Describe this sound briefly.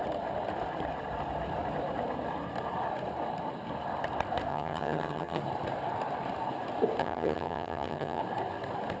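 G-gauge (LGB) model train rolling along its track, heard from a camera riding on it: a steady rumble of metal wheels on the rails.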